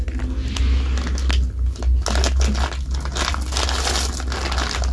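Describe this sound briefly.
Plastic M&M's candy bag crinkling in irregular crackles as it is handled and turned over in the hands.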